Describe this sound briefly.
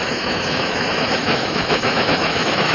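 Brazing torch flame hissing steadily on copper refrigerant line joints.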